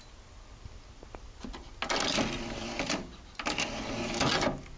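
Pioneer PD-4050 CD player's motorized disc tray whirring out, then after a short pause whirring back in and seating with a clunk. Each run lasts about a second, and the closing clunk is the loudest sound.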